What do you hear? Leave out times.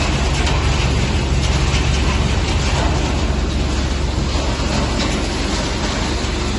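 Waste circuit board (PCB) recycling line running: a steady, dense mechanical noise with a low hum underneath.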